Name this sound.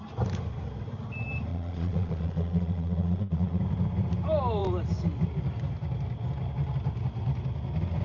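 outboard motor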